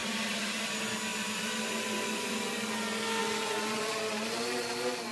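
Electric motors and propellers of a small radio-controlled quadcopter whirring steadily, their pitch wavering for a moment near the end as the throttle shifts.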